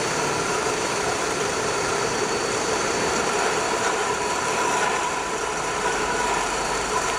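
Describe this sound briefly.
Aluminium-can beer filling and seaming line with its can conveyors running: a steady machine hum with a thin high whine over it.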